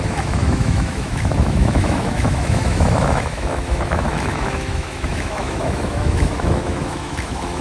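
Wind buffeting the microphone: a steady low rumble that rises and falls in gusts.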